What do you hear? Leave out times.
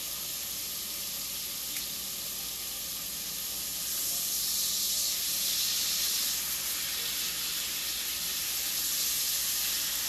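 Steak sizzling in a hot cast-iron skillet.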